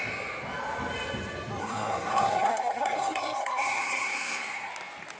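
Gymnasium scoreboard buzzer sounding twice, about a second or less each, once right at the start and again about three and a half seconds in, signalling a substitution. Voices of players and spectators run in between.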